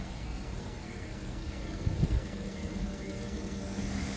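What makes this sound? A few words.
reversing alarm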